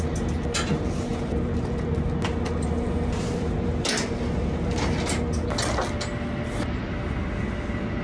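Engine idling steadily under the clatter of a heavy tarp being dragged and spread over a flatbed load, with scattered clicks and knocks and one sharp knock about three and a half seconds in.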